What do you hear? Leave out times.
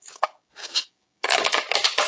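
Foam mesh packing sleeves being pulled off plastic toy appliances, crinkling and rustling.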